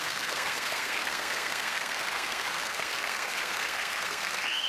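Theatre audience applauding steadily at the end of a comedy sketch, with a brief high call that rises and falls near the end.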